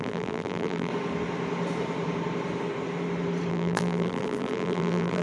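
Steady mechanical hum with two held tones over a bed of street noise, and a single sharp click about three and a half seconds in.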